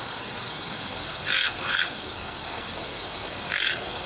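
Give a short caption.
Toco toucan calling.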